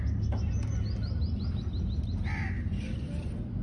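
Birds calling: a rapid run of short high chirps, several a second, and two louder calls about two and a half seconds apart, over a steady low rumble.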